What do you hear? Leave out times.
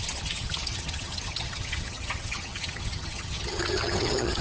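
Rainwater dripping and trickling, with many small drops falling from the underside of a concrete bridge onto wet ground.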